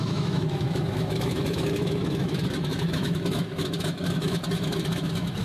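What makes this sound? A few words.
car engine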